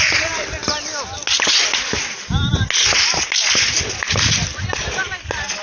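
A series of sharp, irregular cracks, about a dozen, the loudest about three seconds in, over steady rustling and wind noise. Brief shouts break in between them.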